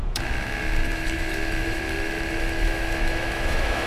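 1,500 PSI high-pressure misting pump switching on about a third of a second in and running with a steady hum and high whine, a rushing hiss building in the second half. It is run with the outlet open to push out air and storage debris until solid water flows, purging the air lock during dewinterization.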